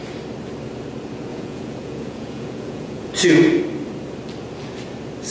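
A man's short, sharp voiced exhale about three seconds in, loud and fading over about half a second, over a low steady room hum.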